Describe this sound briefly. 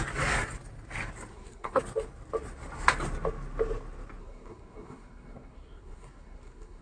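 Handling noise as a PPR pipe-fusion tool is brought up and set against a plastic pipe fitting.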